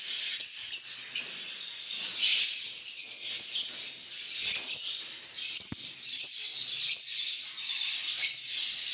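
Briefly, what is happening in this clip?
Many lovebirds in a breeding colony chirping and chattering without a break, a dense mix of shrill, high chirps and squeaks.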